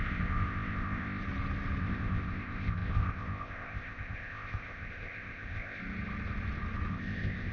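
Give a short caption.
Ski-Doo snowmobile engine running steadily at trail speed as it is ridden.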